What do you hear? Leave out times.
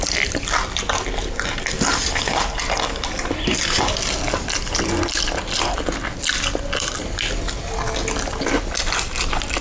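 Close-up mouth sounds of chewing and biting crisp deep-fried prawn fritters with rice.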